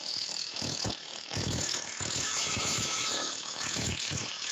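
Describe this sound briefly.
Yellow corded DeWalt drill spinning a Sand-O-Flex sanding wheel with 80-grit abrasive strips against carved wood: the motor's whine under a fast, continuous flutter of the strips striking the wood. The loudness dips and comes back several times as the wheel is pressed on and eased off.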